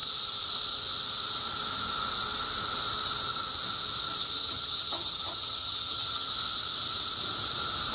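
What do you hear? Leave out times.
Dense chorus of periodical cicadas (the 2013 Brood II 17-year emergence) calling together: a loud, steady, high-pitched hiss-like din with a lower droning buzz underneath, unbroken throughout.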